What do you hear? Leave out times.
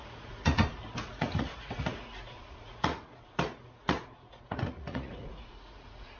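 A skillet of chicken and mushrooms handled on an electric stovetop: about ten sharp metal knocks and clanks of the pan against the burner, over a steady sizzle as the juice cooks off.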